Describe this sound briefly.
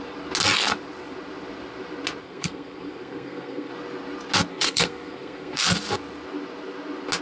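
Brief bursts of an electric welding arc as a welding rod is struck against the cast-iron vise body, about a dozen short strikes.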